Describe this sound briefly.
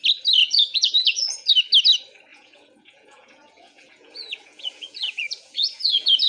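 Caged kecial kuning (lemon-bellied white-eye) singing.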